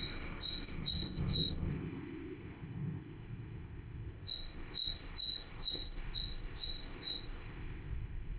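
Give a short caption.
Small birds singing and calling.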